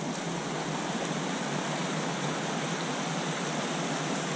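Small mountain stream running over a short rock cascade into a pool, a steady rushing splash of water.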